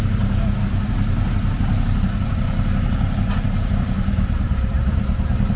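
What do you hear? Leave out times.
A car engine running steadily at idle close by, a loud low rumble.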